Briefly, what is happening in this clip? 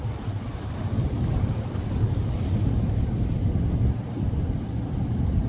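Large flybridge motor yacht's engines running steadily at cruising speed, a low rumble with water rushing in its wake.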